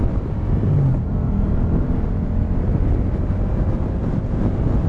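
Wind rushing over a helmet-mounted camera's microphone, with a Yamaha MT-07's parallel-twin engine running steadily at cruising speed underneath.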